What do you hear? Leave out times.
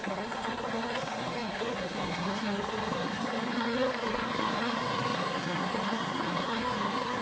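Bridgeport milling machine's spindle running with a steady whine while a long twist drill is fed into a metal bar.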